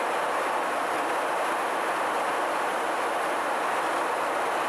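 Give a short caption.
Steady jet aircraft noise in flight, engines and rushing air heard from aboard an aircraft flying with the formation; even and unchanging throughout.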